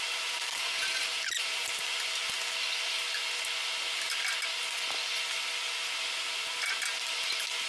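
A single short, high squeak rising in pitch about a second in, over a faint steady hum, with a few light clicks and ticks scattered through.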